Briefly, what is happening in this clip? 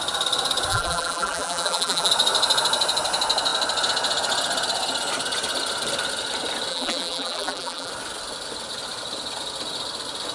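Roundhouse live steam garden-railway locomotive running.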